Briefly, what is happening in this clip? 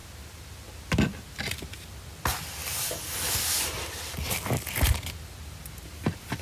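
Plastic toy figurines and playset pieces being handled and set down.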